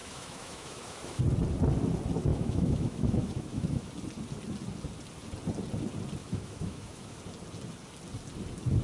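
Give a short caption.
Heavy rain drumming steadily on a tin roof, with thunder.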